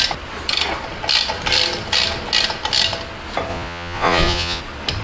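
Socket ratchet clicking in a steady rhythm of about two to three strokes a second as a freshly loosened brake caliper bolt is backed out, then a quicker run of sharp clicks near the end.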